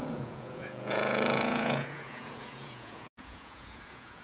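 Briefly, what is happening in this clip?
Red Audi RS4's engine pulling hard as the car accelerates past.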